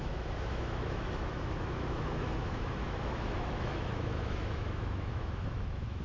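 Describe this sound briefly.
A motorbike running through street traffic, with wind rumbling on the microphone.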